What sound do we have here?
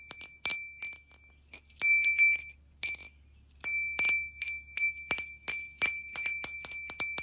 bell ringing
I'm shaking a small hand bell to no rhythm in particular
bell, chime, ring, ringing